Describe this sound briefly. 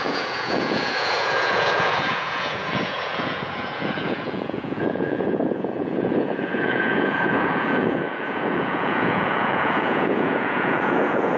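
Airbus A320 jet airliner landing: its engine rumble and whine build as it comes in low and passes, with whining tones falling in pitch as it moves away.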